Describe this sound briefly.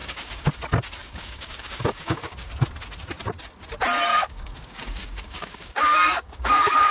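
Leafy branches rustling and snapping as cuttings are handled and pushed into a metal bin.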